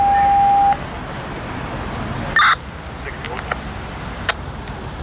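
Police radio alert tone: one steady, loud beep lasting about a second, then a short, higher chirp a couple of seconds later, over a steady hum of street traffic.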